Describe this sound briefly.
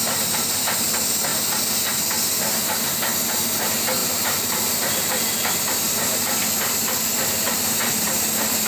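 Standing steam locomotive hissing steadily as steam escapes around its cylinders and valve gear, with fast rapid ticking and a low steady hum underneath.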